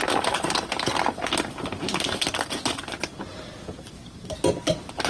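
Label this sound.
plastic mailer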